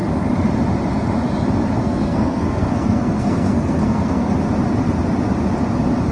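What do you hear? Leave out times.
Steady low rumble of an idling vehicle engine, unchanging throughout.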